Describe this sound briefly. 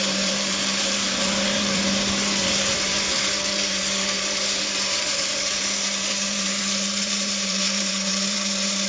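Double-head circumferential seam welding machine welding a steel LPG cylinder body: a steady welding-arc hiss over a constant low machine hum.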